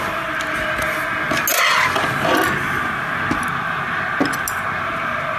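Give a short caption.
Tableware knocking on a tray.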